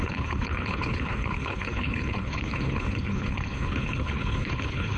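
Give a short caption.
Bandolero race car's 570cc Briggs & Stratton V-twin engine running steadily at speed around a short oval, heard from an onboard camera on the car's nose.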